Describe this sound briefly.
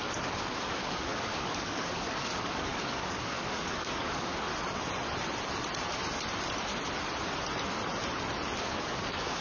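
Steady rain falling on forest foliage, an even hiss with scattered sharper drop ticks.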